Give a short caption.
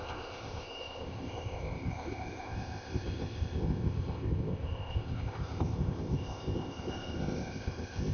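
Skateboard wheels rolling over asphalt with wind buffeting the microphone.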